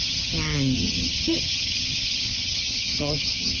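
Steady chorus of insects, a high-pitched pulsing hiss, with a few short sounds from a person's voice, one drawn out and falling in pitch about half a second in.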